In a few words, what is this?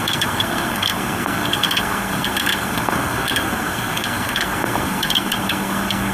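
bicycle wheel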